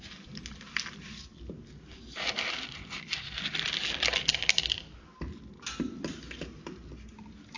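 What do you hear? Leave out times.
A Bornean orangutan eating and handling her food close by: several bursts of crunching and rustling with small clicks and knocks between quieter stretches.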